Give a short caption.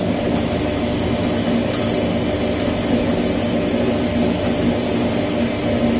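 Small metal lathe running steadily, its spindle and gear train giving an even mechanical drone, spun up to centre-drill the workpiece.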